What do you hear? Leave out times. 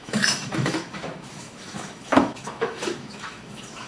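Sharp clicks and knocks of an espresso machine and its plastic and metal parts being handled and set in place on a counter, a few separate knocks.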